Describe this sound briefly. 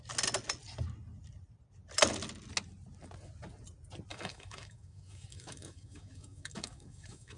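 Metal hand tools clinking and knocking as they are handled and set down on a workbench: a string of separate knocks and rattles with quiet gaps between them.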